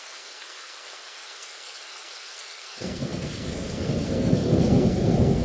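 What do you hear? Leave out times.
Rain and thunder.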